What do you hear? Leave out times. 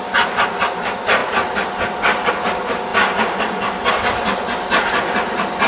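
Steam locomotive working a train away, its exhaust beats chuffing in an even rhythm that grows louder as it approaches.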